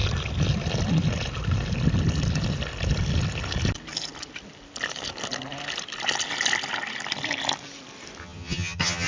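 Milk poured in a thin stream from a metal pot into flour in a metal mixing bowl, with the hiss and trickle of the stream, as a hand works the flour. Near the end an animal from the flock bleats once, in a short wavering call.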